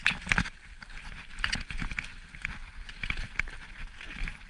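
Mountain bike clattering over rough, rocky, snow-covered trail, with irregular knocks and rattles from the bike as it is ridden downhill.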